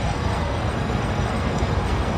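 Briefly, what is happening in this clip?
Steady low outdoor rumble.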